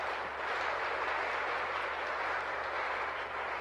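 Congregation applauding: dense, steady clapping that holds at an even level.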